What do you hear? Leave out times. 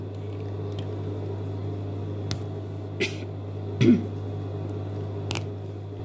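Industrial sewing machine running as a seam is stitched through dress fabric.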